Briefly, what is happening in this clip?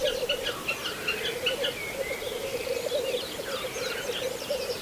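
Black grouse males bubbling (rookooing) continuously in a lek chorus, a steady low warbling drone, with rapid high trills from other birds above it.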